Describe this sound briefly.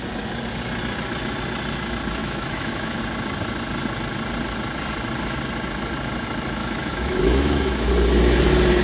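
Traffic heard from inside a car waiting in a queue. A double-decker bus's engine rumbles as it draws close alongside.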